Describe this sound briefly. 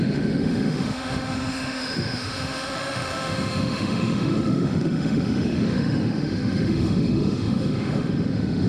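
Radio-controlled scale helicopter in flight, its motor and rotor whine repeatedly rising and falling in pitch as it turns and passes, over a steady rush of rotor noise.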